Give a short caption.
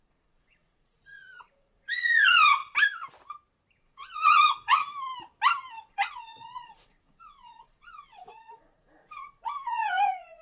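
A puppy crying.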